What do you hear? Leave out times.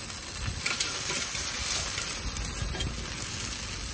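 Takoyaki batter sizzling on a takoyaki grill plate, with frequent light clicks and scrapes of a metal pick turning the balls in their wells.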